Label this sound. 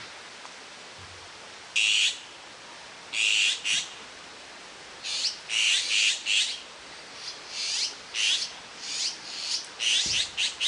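azure-winged magpie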